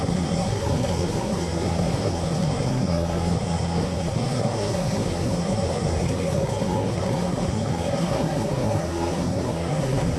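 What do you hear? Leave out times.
Cabin noise of a Mooney single-engine piston airplane in flight: the engine and propeller run steadily at constant power, with airflow rushing past.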